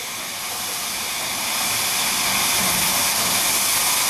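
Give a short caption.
C2-class narrow-gauge steam locomotive.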